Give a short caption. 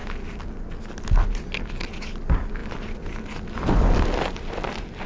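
Hands squeezing and crumbling powdered reformed gym chalk and small chalk lumps, giving soft, irregular crunches and crackles.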